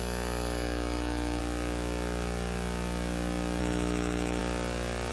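Steady low electrical hum with faint hiss, unchanging, with no other sound: background noise of the recording over an end card.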